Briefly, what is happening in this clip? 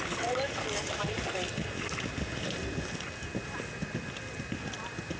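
Horse's hoofbeats on grass as it sets off at speed and moves away.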